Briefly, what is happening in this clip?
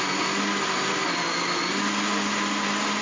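Countertop electric blender running, blending fruit, yogurt and milk into a smoothie.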